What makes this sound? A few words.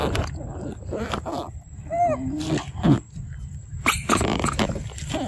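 monkey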